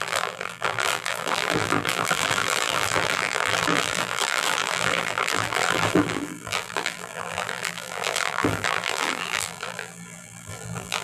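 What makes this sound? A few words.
plastic bag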